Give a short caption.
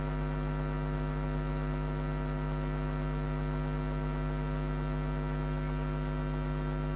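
Loud, steady electrical hum: a low buzz with a ladder of overtones that never changes, interference on the livecam's audio feed rather than any sound from the animals.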